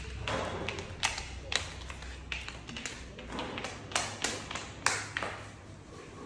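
A toddler's sandals tapping and slapping on a hard tiled floor in irregular footsteps, over a steady low hum. The sound cuts off abruptly near the end.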